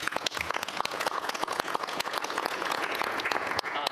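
An audience applauding, with many hands clapping in a dense patter that starts at once and stops just before the end.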